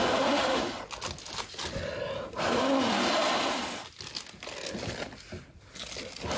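A person blowing hard by mouth across wet acrylic paint on a canvas to spread it into a bloom. Three long breaths of rushing air, each about a second and a half, with short pauses between.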